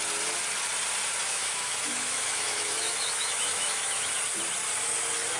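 McCormick farm tractor running under load as it pulls a multi-furrow reversible plough through the soil: a steady, dense engine and mechanical clatter over a low engine hum.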